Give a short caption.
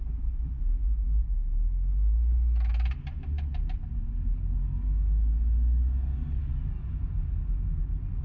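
Car driving, heard from inside the cabin: a steady, heavy low rumble of engine and road noise.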